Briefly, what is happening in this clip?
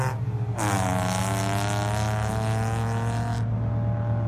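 Drift cars' engines revving hard on track.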